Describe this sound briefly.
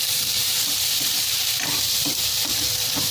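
Chopped onions, garlic and green chili sizzling in hot oil in a pan, with a spatula stirring and tapping against it in quick knocks.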